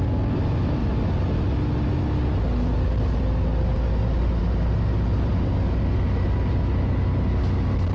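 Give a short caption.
Volvo B7TL double-decker bus's diesel engine and drivetrain running under way, heard from inside the passenger saloon as a steady drone.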